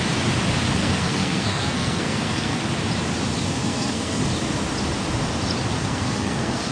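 Steady outdoor wind noise buffeting the microphone, a low, fluttering rush, with a few faint high chirps in the first half.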